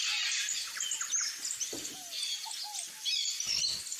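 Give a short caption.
Several birds chirping and calling.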